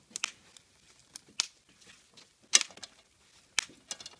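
Wire coat hanger scraping and clicking against wooden deck boards as it is worked down through a gap between them: several short, sharp, separate scrapes, the loudest a little past halfway through.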